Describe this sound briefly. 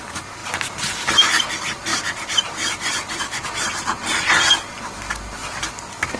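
Broad nib of a Montblanc Meisterstück 144 fountain pen scratching softly across paper while writing, in a series of short strokes, a few of them a little louder.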